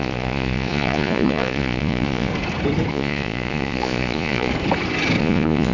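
Steady wind noise on the microphone, with faint voices about a second in and again near the end.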